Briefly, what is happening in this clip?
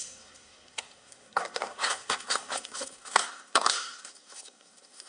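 Gloved hands handling a plastic motor-oil bottle at its neck and cap.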